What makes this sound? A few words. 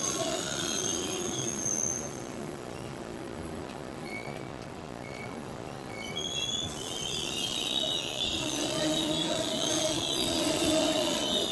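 train wheels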